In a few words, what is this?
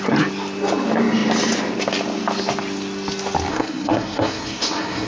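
mixing bowl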